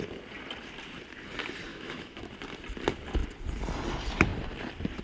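Ice hockey play: skates scraping over the ice, with several sharp clacks of sticks and puck, the loudest about four and a half seconds in.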